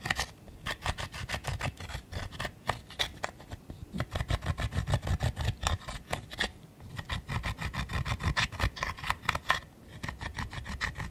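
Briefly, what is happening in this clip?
A pointed metal tool scraping and crumbling pressed eyeshadow out of the pans of a palette.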